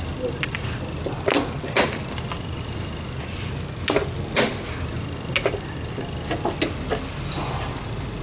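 Wooden chess pieces set down on a wooden board and chess clock buttons pressed in quick turns during a blitz game: a string of sharp knocks and clicks, the loudest pair about one and a half seconds in and another near four and a half seconds in.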